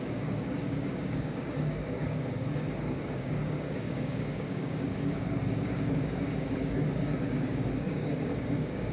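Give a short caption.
Brush-screw potato washing and peeling machine running steadily, a continuous motor hum mixed with the hiss of its water spray.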